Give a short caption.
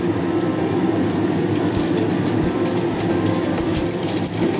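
Kitchen range hood exhaust fan running steadily, with oil crackling and spitting as an egg fries in a wok, and a wooden spatula now and then scraping the pan.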